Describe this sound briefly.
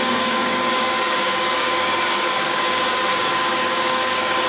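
Metal lathe running under power with a steady gear whine as it turns a small metal shaft.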